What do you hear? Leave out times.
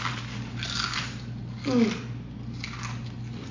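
Biting into and chewing a crunchy ridged hot potato chip.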